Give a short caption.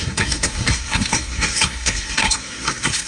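Footsteps on concrete stairs.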